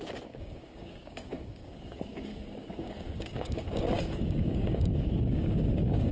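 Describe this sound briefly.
A mountain bike rolling down a dirt singletrack, heard from the bike: a rumbling mix of tyre noise and wind on the microphone that swells and fades with speed, with a few sharp rattles and knocks as the bike hits bumps.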